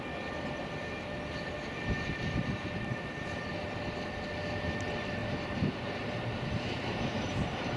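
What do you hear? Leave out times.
Freight train of container wagons rolling past at a distance.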